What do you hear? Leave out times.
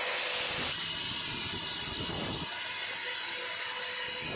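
Handheld electric angle grinder with a cutting disc running with a steady high whine as it cuts through the plastic casing of a mobile phone charger.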